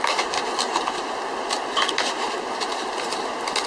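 Small scissors snipping through folded paper in short, irregular cuts, with light rustling of the paper between snips.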